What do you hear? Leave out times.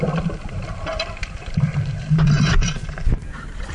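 Water sloshing and bubbles gurgling, heard muffled through an underwater camera housing, with a deep rumble of water movement.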